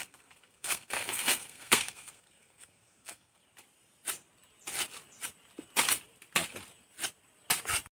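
A knife slicing the tough, prickly skin off a whole pineapple: a string of short, sharp, irregular cutting strokes.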